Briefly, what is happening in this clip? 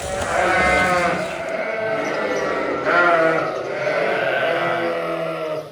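Flock of sheep bleating.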